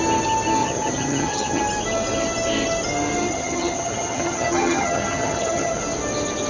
parisian streets
Very pleasant. It's awesome.
ambience, paris, accordion